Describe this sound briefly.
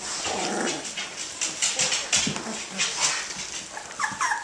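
Eighteen-day-old Australian Shepherd puppies tussling together: a couple of short rough puppy vocal sounds and scratchy scuffling on the bedding.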